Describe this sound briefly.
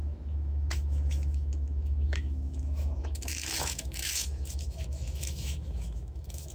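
Hands working on an e-bike's wiring: cables and plastic plug connectors rustle and scrape, and a hook-and-loop strap on the frame is ripped open in several short tearing noises.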